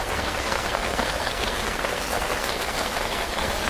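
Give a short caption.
Soft, steady rain falling outdoors, an even patter with no let-up.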